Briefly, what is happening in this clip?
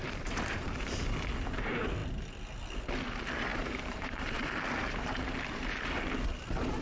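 Mountain bike ridden fast over dirt and wooden features.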